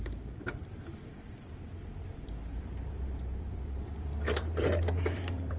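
Metal wrenches clicking and clinking on the fitting as a new AC high-pressure switch is tightened, with a cluster of sharp clicks about four and a half seconds in. Under it a steady low rumble stops just before the end.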